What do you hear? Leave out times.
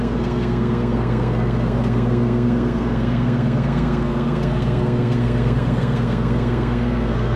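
An engine running steadily at a constant speed, with an even, unchanging pitch.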